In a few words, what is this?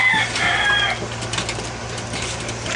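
dog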